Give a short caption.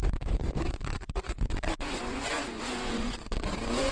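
Racing car engines on a track, running hard.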